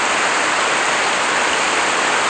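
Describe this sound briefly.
Steady rushing of a mountain stream over rocks.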